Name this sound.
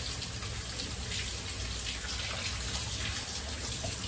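water tap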